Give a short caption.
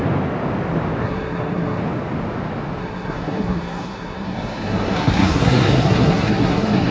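Ocean surf: waves breaking and washing on a beach, surging, easing off.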